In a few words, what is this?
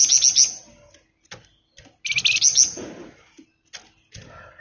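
songbird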